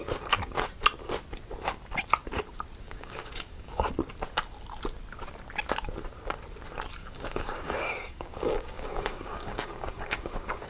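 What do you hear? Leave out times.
Mouth sounds of someone eating rice and curry by hand: wet chewing and lip smacking, a dense run of small clicks and crunches that never pauses.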